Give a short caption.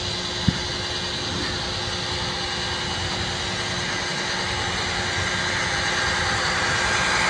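HO-scale Athearn ready-to-run SD40R model diesel locomotive with basic 2009-era onboard sound, playing a steady diesel-engine loop.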